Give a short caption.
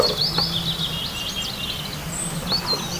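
Wild birds chirping and calling throughout.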